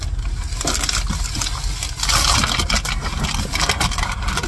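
A window cover being fitted inside a minivan: rustling and crinkling of the cover material, with scattered light clicks and knocks as it is pressed into place.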